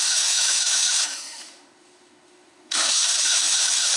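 Electric starter cranking a Kohler twin-cylinder riding-mower engine in two bursts. The first stops about a second in and winds down; the second starts suddenly near three seconds in. It is turned over for a spark test that shows no spark on that cylinder, diagnosed as a bad ignition module.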